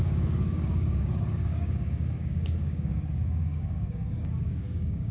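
Several motorcycles riding past with their engines giving a loud, steady low rumble.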